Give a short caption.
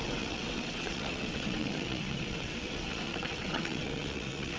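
Riding noise from a mountain bike rolling down a dirt and gravel path.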